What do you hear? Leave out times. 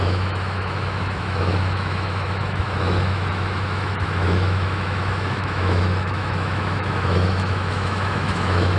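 Straight-piped New Holland six-cylinder tractor engine running under load while pulling a working square baler.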